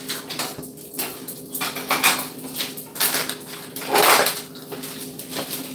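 Scattered light clicks and knocks of things being handled off to one side, with one louder knock about four seconds in, over a faint steady hum.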